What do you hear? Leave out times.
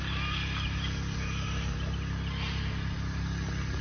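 Outdoor ambience: a steady low hum with a few faint bird chirps.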